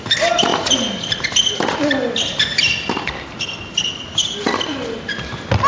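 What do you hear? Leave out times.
Tennis rally on a hard court.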